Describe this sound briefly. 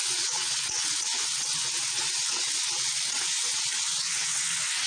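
Chopped tomato and onion sizzling in hot oil in a kadhai while a steel spatula stirs them.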